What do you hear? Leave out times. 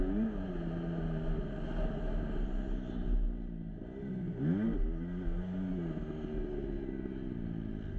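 Kawasaki 250 KX-F four-stroke single-cylinder motocross engine heard from on the bike, revving hard and dropping back again and again as the rider accelerates, shifts and rolls off.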